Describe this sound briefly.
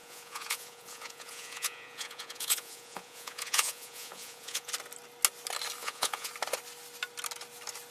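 Polystyrene foam packing and cardboard scraping and rustling as a printer is pulled from its box. After a cut, scattered plastic clicks and short rustles of the printer being handled, growing sparse over a faint steady hum.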